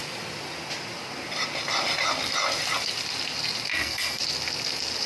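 Turmeric and sabzi masala powder frying in a little hot oil in a metal kadhai, a steady sizzle, with a few faint clicks and one sharper knock about three and a half seconds in.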